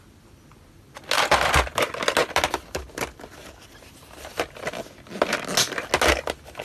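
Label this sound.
toy packaging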